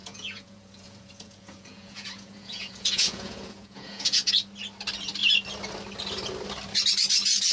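Budgerigars chirping in short, sharp calls, then a fast run of wing flaps about six and a half seconds in, the loudest part.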